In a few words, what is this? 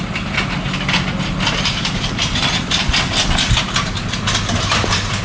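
engine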